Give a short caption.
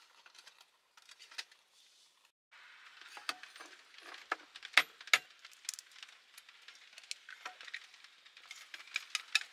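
Wooden chopsticks beating eggs in a metal cup: rapid clicking and tapping against the metal, coming in quick runs.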